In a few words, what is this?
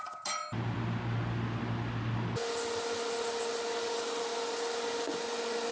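spray can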